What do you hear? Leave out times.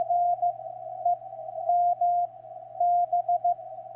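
Morse code (CW) from a strong amateur station on the 20-metre band, received on a software-defined radio with the CW peak filter still off.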